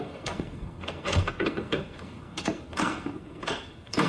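Hand socket ratchet on a swivel extension clicking in short, irregular strokes as a 13 mm seat-mounting nut is worked loose, turning into a fast run of ratchet clicks near the end.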